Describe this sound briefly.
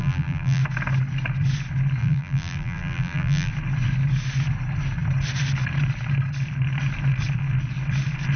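Riding noise from a bicycle on a paved path, picked up by a chest-mounted camera: a steady low rumble with frequent small clicks and rattles.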